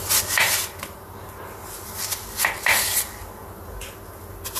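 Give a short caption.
Kitchen knife slicing an onion on a plastic cutting board.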